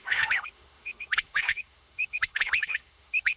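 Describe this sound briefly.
Common quail calling: rapid sharp, clipped notes in quick groups of two or three.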